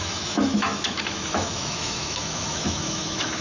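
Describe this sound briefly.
Double-end chamfering machine running.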